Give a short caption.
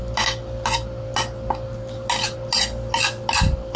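Metal spoon and fork scraping and clinking against a ceramic plate while scooping up the last noodles: a quick run of sharp clicks, some ringing briefly.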